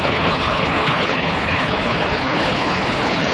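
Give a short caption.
Fixed-wing aircraft engines running.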